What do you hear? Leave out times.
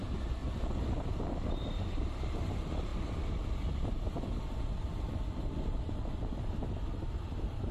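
Wind buffeting the phone's microphone while walking, a loud steady low rumble and rush.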